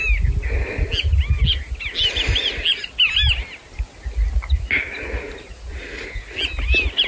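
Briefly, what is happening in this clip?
Birds calling in repeated clusters of short, arched, chirping notes, over a low gusting rumble of wind on the microphone.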